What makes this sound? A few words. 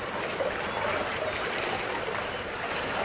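water lapping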